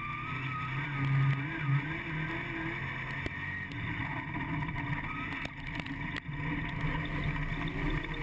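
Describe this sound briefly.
Winged outlaw late model's V8 engine running at moderate, slightly wavering revs, heard from inside the car with wind and chassis noise.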